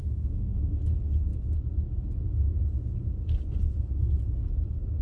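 Steady low rumble inside a moving car's cabin: engine and tyre noise while driving on a snow-packed road.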